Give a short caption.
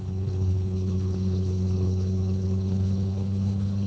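2017 Triumph Street Triple 765R's inline three-cylinder engine through an SC-Project SC1-R titanium exhaust, exhaust note only with no wind noise, pulling at moderate revs.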